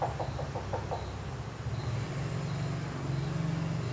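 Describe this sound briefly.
Low, steady droning ambience of a horror film's soundtrack.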